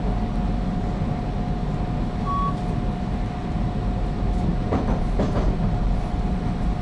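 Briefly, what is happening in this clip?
Subway train running along surface track, heard from inside the leading car: a steady low rumble of wheels on rail with a constant high whine.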